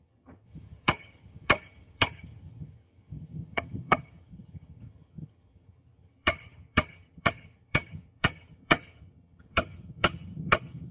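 Hatchet chopping into a log: three sharp strikes, a pause, two more, then a quick run of about a dozen blows at roughly two a second.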